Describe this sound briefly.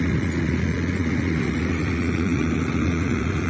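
Motor of a toy JCB-style excavator running steadily: a low hum with a fainter whine that rises and falls as it works.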